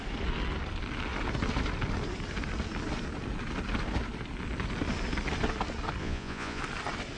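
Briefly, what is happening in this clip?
Mountain bike riding down a dirt and rock singletrack: tyres rolling over dirt and rock, and the bike knocking and rattling over bumps, under a steady low rumble of wind buffeting the action camera's microphone.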